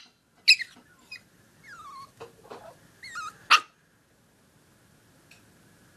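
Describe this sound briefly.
Small black-and-tan puppy yapping.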